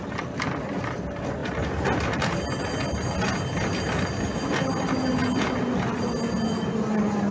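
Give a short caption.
Ride noise inside a historic N3 tram: steel wheels rumbling and clicking over the rails.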